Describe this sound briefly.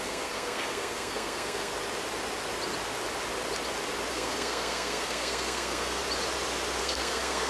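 Steady hiss of heavy rain, with the rumble of an SBB Re 10/10 locomotive pair (an Re 4/4 II coupled with an Re 6/6) hauling a freight train uphill, growing louder as it approaches.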